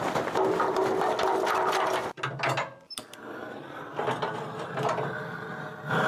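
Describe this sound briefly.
Charcoal barbecue pit being fired up: a dense rattling and clattering, like charcoal and metal parts being handled.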